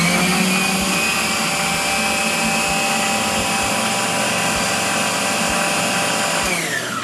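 Prestige electric mixer grinder running at full speed, grinding oats in its steel jar. The motor spins up right at the start, runs with a steady whine, then winds down near the end as it is switched off.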